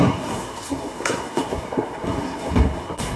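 Footsteps of people walking down a hallway, with one loud bang about a third of half a second in and scattered knocks after it. A low steady hum comes in near the end.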